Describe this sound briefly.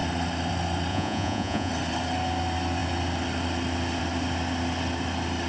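Bobcat MT85 walk-behind mini track loader's diesel engine running steadily as the machine drives on its rubber tracks, its note shifting slightly a few times.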